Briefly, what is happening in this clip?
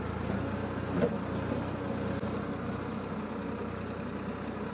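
Swaraj 855 FE tractor's three-cylinder diesel engine running steadily under load as it pulls a plough through the soil.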